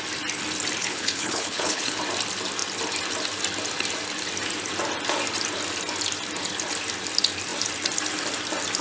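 Water running steadily from the supply hose into the washing machine as it fills.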